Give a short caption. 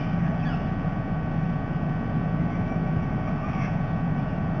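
Steady low rumble of background noise with a faint steady hum, picked up by a nest-camera microphone. A few short, faint bird calls come through it now and then.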